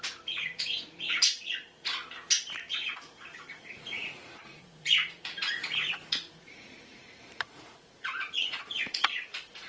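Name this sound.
electric motor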